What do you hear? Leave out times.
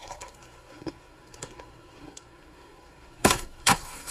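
A metal spatula scraping and chipping built-up frost off the inside walls of a small freezer: scattered sharp scrapes and clicks.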